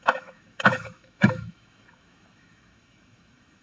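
Three sharp knocks about half a second apart, from something handled close to the microphone.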